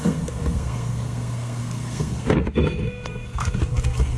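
Clicks and knocks of fishing tackle being handled in a plastic sit-on-top kayak, loudest in a quick cluster about two and a half seconds in, over a steady low engine hum.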